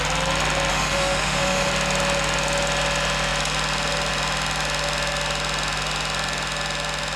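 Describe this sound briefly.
Cine projector running: a steady whirring motor hum with a fast, even mechanical rattle.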